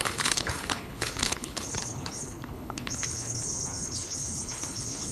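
Paper bag crinkling and crackling in quick irregular clicks as it is pulled down over a cat's head. From about three seconds in, a steady high-pitched hiss takes over.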